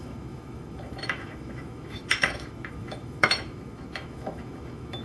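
Steel parts of a Linotype knife block clinking and clicking as its cam is fitted and worked by hand: a handful of sharp metal clicks spread over a few seconds, the loudest two about a second apart near the middle.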